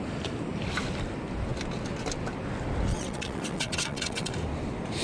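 Wind buffeting the microphone over washing shallow surf, with a perforated stainless sand scoop being lifted out of the water: a quick run of small clicks about three and a half seconds in as its load rattles, then a short rustle as a hand sorts through the sand in the basket.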